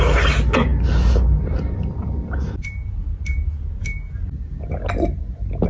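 Close-miked eating sounds: soft jelly candy being chewed, the loudest part early on. A few light clicks follow, then sips and a swallow of a drink from a glass near the end.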